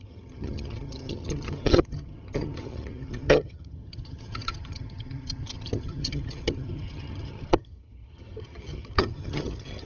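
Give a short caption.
Metal lineman's rigging hardware clinking and jangling: hooks, chain and rope-block fittings knocking together and against the wooden pole and crossarm, with a series of sharp clacks.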